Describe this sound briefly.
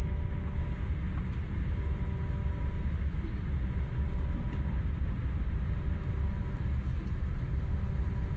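Jet airliner cabin noise in flight: the steady, loud low rumble of the engines and rushing air, with faint steady hums above it.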